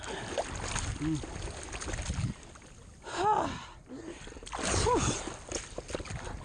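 Water splashing and sloshing against a stand-up paddleboard as the rider paddles with bare arms, coming in uneven washes. Two short vocal exclamations come through, about three and five seconds in.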